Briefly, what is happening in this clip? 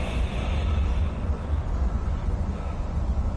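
Steady low background rumble.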